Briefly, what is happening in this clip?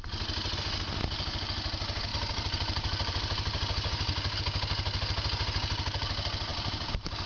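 2010 Arctic Cat 650 ATV engine idling steadily.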